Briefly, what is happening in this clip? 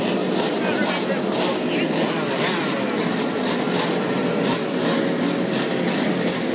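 Several large-scale RC cars' small two-stroke petrol engines running together, idling and revving with overlapping, wavering pitches.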